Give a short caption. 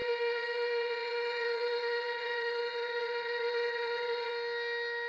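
Volunteer fire station's alarm siren sounding the call-out for the firefighters: one loud, steady, held tone.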